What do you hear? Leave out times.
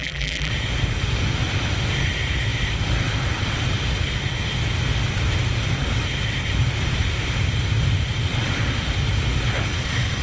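Steady rush of wind and road noise at highway speed, with wind buffeting the microphone in a heavy low rumble and a faint steady high whine above it.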